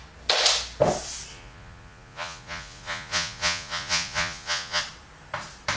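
Chalk tapping against a chalkboard while writing: two louder strikes in the first second, then a quick even run of sharp taps, about four a second, for nearly three seconds.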